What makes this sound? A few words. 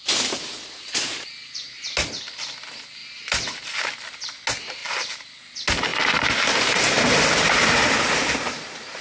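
footsteps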